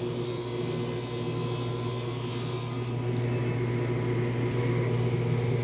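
Table saw running with its blade cutting through a plywood piece pushed on a crosscut sled. The cutting noise stops about two and a half seconds in, and the blade keeps spinning free with a steady hum.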